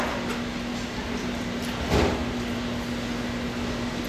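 A steady low hum with one held tone, and a single short knock about two seconds in.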